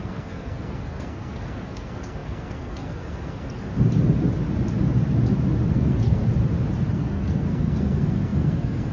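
Heavy rain falls steadily, with scattered drips ticking close by. About three and a half seconds in, a loud roll of thunder breaks in suddenly and rumbles on, slowly easing.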